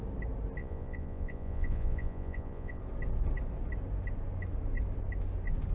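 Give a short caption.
Steady engine and road rumble inside a moving car's cabin.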